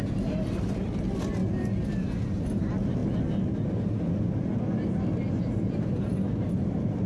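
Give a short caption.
Airliner cabin noise through landing.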